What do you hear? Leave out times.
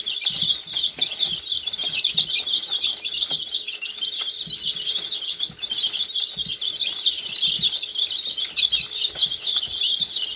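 A flock of two-week-old chicks peeping continuously, many at once, while pecking a grain mix from a plastic trough feeder, with a steady patter of beak taps under the peeping.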